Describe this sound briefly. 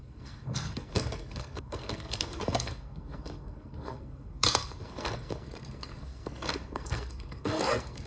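Zippers being pulled in short rasping strokes on a clear plastic pencil pouch and a zippered carry case, with light rustling and small knocks from handling them.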